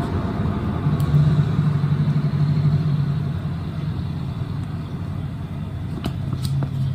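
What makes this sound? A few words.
hum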